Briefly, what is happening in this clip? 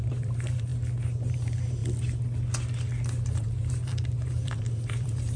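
Week-old French bulldog puppies suckling milk, a steady run of small wet clicks and smacks, over a steady low hum.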